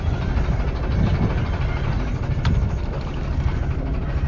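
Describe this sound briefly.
Small fishing boat's engine running at idle, a steady low rumble, with water moving against the hull.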